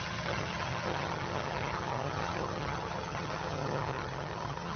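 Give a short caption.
MD 500-series turbine helicopter approaching and landing.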